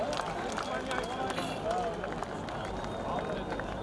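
A large crowd: many voices at once, with scattered sharp claps.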